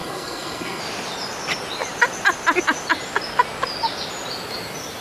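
A girl laughing: a short run of about seven quick 'ha' bursts starting about two seconds in, each fainter than the one before.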